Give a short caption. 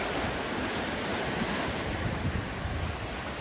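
Ocean surf breaking and washing up the shore, a steady hiss that swells and ebbs as each wave comes in. Wind buffets the microphone with a low rumble.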